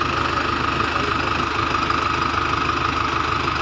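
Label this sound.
engine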